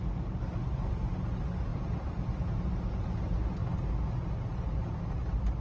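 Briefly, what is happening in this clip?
Cabin noise of a 1990 Jeep Grand Wagoneer cruising at about 70 mph: a steady low drone from the 5.9-litre AMC 360 V8, with road and wind noise over it. The cabin is super quiet at this speed.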